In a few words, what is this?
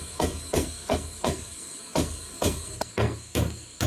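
machete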